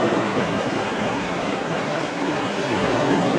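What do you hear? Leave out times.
Steady rushing noise of choppy, wind-blown sea water and wind, even and unbroken throughout.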